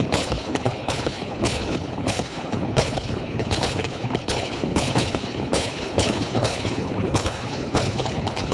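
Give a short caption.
Many fireworks and firecrackers going off at once: a dense, continuous barrage of bangs and crackles with no pause.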